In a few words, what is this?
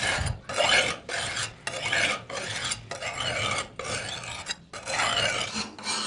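whetstone sharpening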